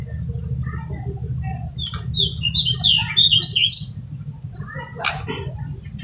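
Small birds chirping in a quick run of high notes about two and a half seconds in, over a low steady hum. A single sharp click comes a little over a second after the chirps.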